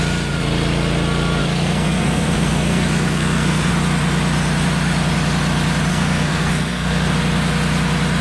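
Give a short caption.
Wood-Mizer LT15 portable band sawmill running, its engine under load as the band blade cuts through a pine cant.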